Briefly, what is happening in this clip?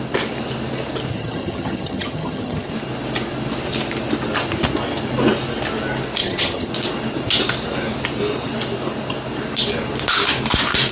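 Crab legs being cracked and their shells picked apart by hand, with scattered snaps and clicks of shell, eating sounds, and a few longer crackles.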